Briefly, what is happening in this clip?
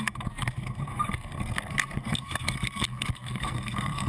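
Riding noise from a camera mounted on a mountain bike descending a dirt forest trail: steady wind rumble on the microphone, with many quick clicks and rattles from the bike jolting over rough ground.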